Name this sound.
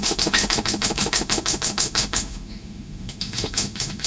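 bicycle freewheel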